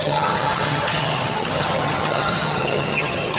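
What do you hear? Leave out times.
Badminton racket strings striking shuttlecocks in a large echoing hall.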